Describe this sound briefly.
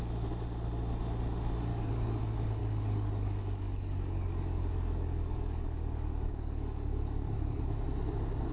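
BMW R1200RT's boxer twin engine running at road speed under wind and road noise.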